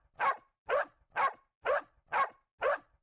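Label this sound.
dog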